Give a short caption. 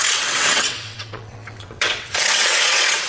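Cordless impact driver running bolts into factory weld nuts, its hammering rattle coming in bursts as the bolts snug down.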